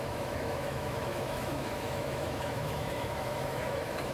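Steady rushing noise of a gas burner running under a large stockpot of boiling broth, with an even low hum beneath.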